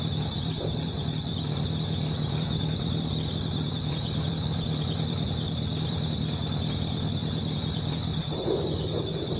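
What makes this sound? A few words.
car engine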